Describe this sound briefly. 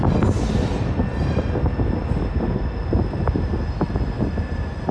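Low rumble of a freight train led by a diesel locomotive, heard through an open car window.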